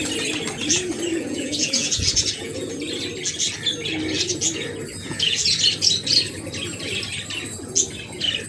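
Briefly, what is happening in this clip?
Domestic pigeons cooing continuously, overlaid by many short, high chirping calls.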